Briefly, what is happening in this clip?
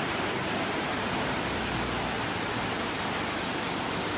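Small river swollen in flood, its muddy water rushing and churning over rapids: a steady, loud rush with no let-up.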